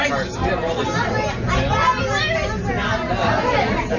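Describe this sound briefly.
Indistinct chatter of several people talking in a crowded passenger car, with no clear words standing out, over a steady low rumble.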